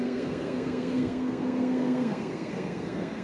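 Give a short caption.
City street traffic noise: a continuous rumble.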